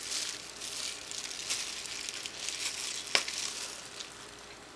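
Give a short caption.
Plastic wrap and thin plastic gloves crinkling and rustling as hands handle dye squeeze bottles.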